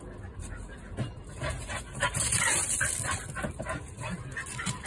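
Shiba Inu whimpering, with one louder whine about halfway through.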